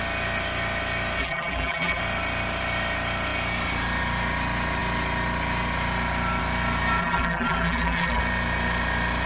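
California Air Tools 4620A twin-tank, 2 HP electric air compressor running steadily with an even rhythm, its sound growing fuller about three and a half seconds in. Near the end a loud hiss of rushing air starts suddenly as the pressure is turned up.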